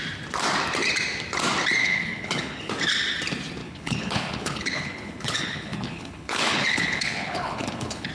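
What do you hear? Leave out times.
Badminton rally.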